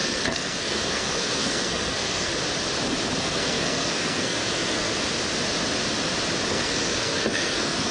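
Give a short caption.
Whitewater river rapids rushing steadily over boulders.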